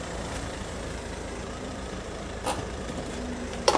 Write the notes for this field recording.
France, Auvergne, Gas station, car